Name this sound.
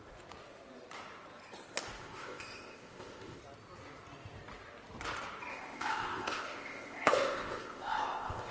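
hall ambience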